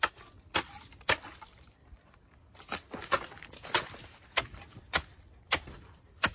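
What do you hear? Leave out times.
Steel spade chopping through the ice on a frozen livestock water trough.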